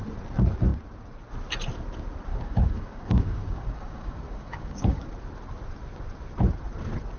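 Great spotted woodpecker pecking at peanut butter in a small wooden feeder, its bill striking the wood: about seven dull knocks at irregular spacing, two of them close together about half a second in.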